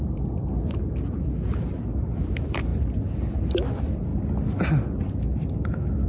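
Hands unhooking a small freshly caught grouper and handling the hook and line: scattered small clicks and rustles, with two slightly louder short sounds about three and a half and four and a half seconds in, over a steady low rumble.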